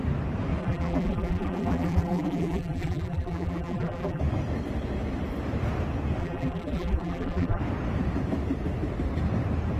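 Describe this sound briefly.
Autorack freight cars rolling past close by: a loud, steady rumble of steel wheels on the rails.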